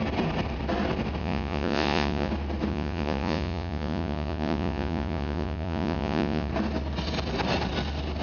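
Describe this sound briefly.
Live band playing loud: a dense, steady wall of amplified sound over a constant low drone, with scattered drum and cymbal hits.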